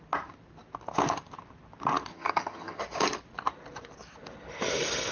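Small cardboard knife box being opened by hand: scattered sharp crackles and snaps of the card and its flap, then about a second of steady scraping rustle near the end as the inner packaging starts to slide out.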